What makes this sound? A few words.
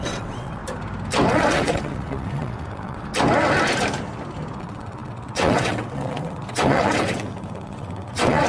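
tractor starter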